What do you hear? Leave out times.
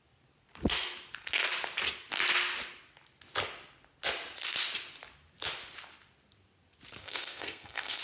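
Hands pressing and kneading a soft, glossy slime, its trapped air pockets popping with sharp snaps and crackles in irregular bursts.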